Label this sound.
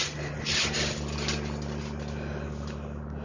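breathing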